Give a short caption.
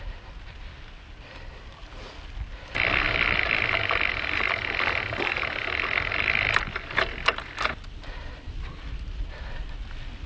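Mountain bike riding fast down a dirt singletrack: wind buffeting the bike-mounted camera's microphone and knobby tyres rumbling over the dirt.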